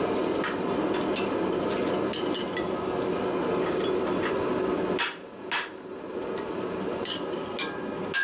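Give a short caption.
Hand hammer forging a glowing steel hammer head on an anvil.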